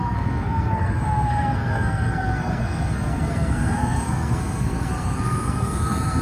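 Propeller whine of a twin-prop radio-controlled model E-2D Hawkeye flying a low turn. The pitch falls slowly for about four seconds, then jumps up and rises slowly as the motors are throttled up. A steady low rumble lies underneath.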